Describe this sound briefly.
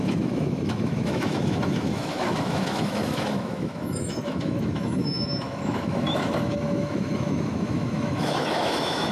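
Side-loader recycling truck working the kerb: its diesel engine runs as the hydraulic arm lifts and tips a wheelie bin, with a few loud, sharp air-brake hisses as the truck stops and moves off.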